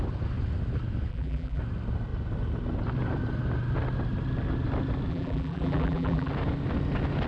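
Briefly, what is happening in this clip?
Motorcycle engine running steadily at road speed, with wind buffeting the microphone.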